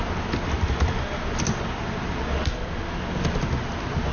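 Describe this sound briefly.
Typing on a computer keyboard.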